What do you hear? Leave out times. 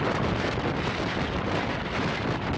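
Steady wind rushing over the microphone of a camera on a moving motorcycle.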